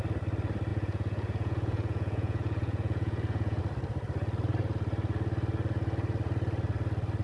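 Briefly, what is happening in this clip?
Small motorcycle engine running at a steady speed while riding along a dirt track, a fast, even pulsing drone.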